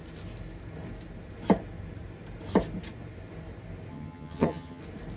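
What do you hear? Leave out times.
Kitchen knife cutting through peeled potato and knocking on a plastic cutting board.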